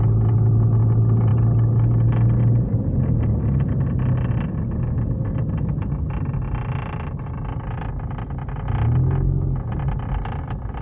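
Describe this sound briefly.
Car engine and road noise from inside the cabin of a slowly moving car, the engine hum shifting up and down in pitch as the car speeds up and slows.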